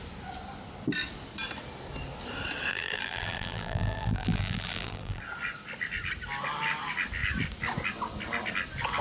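Domestic ducks, geese and chickens feeding on a scrap pile, with many short quacks, honks and clucks repeating through the second half. Two sharp knocks come a little over a second in.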